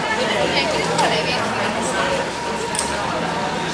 Nikiforou Theotoki, Corfu, Greece - Vrachlioti Square - Πλατεία Βραχλιώτη (Μπίνια)
Tourists and local people are passing by or chatting.